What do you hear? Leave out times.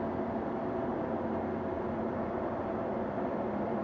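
Okamoto HMC-3000 horizontal machining center running under power: a steady mechanical hum with several constant tones.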